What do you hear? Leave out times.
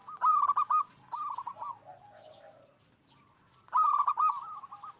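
Zebra dove (perkutut) cooing.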